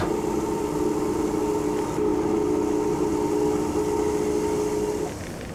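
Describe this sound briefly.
Jeweller's flex-shaft rotary tool running steadily with a low hum, spinning a blue rubber polishing wheel on a mushroom rivet head to smooth out the hammer marks.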